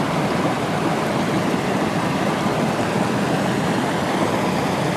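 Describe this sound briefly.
Mountain stream spilling over small rock ledges in low cascades: a steady rush and splash of running water.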